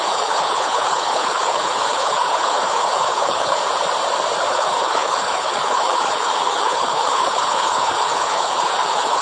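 Womb sound for soothing babies: a steady, even rushing hiss that sits in the middle pitches, with no breaks or changes.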